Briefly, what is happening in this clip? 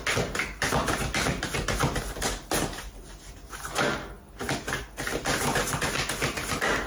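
A tarot deck shuffled by hand.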